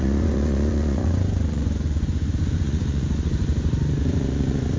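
ATV engine running steadily under throttle, then dropping back about a second in to a low, pulsing idle.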